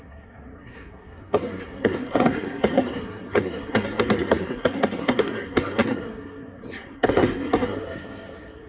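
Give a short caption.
Fireworks going off in repeated volleys.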